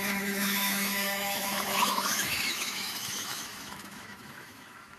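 Electric motor of a Reely RC dirt bike whining at a steady pitch, then a squeal and a short rising whine about two seconds in as it accelerates away. The sound fades from about three and a half seconds in.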